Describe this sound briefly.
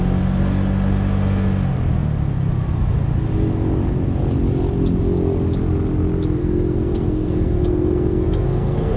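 A scooter's single-cylinder engine under way, its pitch rising each time the throttle opens and falling back as it eases off, several times over.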